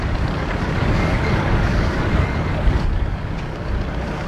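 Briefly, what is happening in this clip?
Vintage tractor engine running steadily as it works with a plough.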